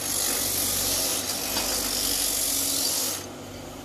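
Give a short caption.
Metal brake-shoe parts clicking and clattering as they are handled.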